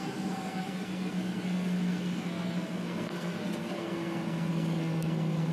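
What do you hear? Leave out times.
Cabin hum and whine of a Boeing 737-800's CFM56-7B turbofan engines heard from a window seat.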